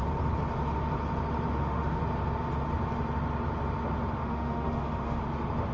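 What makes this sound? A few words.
bus engine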